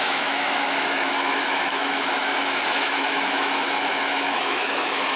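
Steady background hiss with a low hum that stops about four and a half seconds in.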